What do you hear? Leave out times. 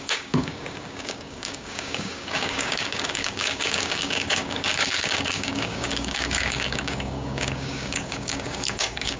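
A small clear plastic bag crinkling as fingers rub and squeeze it, mixing powdered pigment and gum arabic inside.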